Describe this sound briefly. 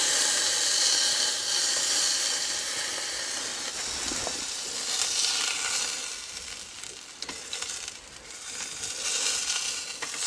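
Steak sizzling as it sears on the titanium grill plate of a tiny gas burner.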